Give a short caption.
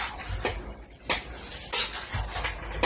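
A metal spoon stirring chicken and penne in a stainless steel pot, with irregular clinks and knocks of metal against the pot between softer scraping.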